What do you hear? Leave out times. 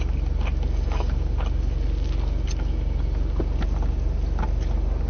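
Eating by hand at close range: rice and side dishes squished and picked from a metal tray and chewed, with small clicks and smacks. Under it, a steady low hum of a car idling, heard inside the cabin.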